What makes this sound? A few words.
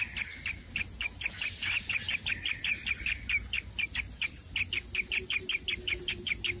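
nestling bird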